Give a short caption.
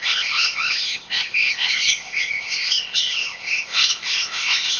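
A large flock of red-and-green macaws calling, many squawks overlapping into a continuous din.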